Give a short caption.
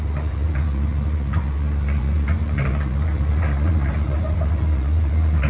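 Tracked excavator's diesel engine running steadily under load as its boom and grapple push a pine tree over, with scattered cracks and snaps of wood.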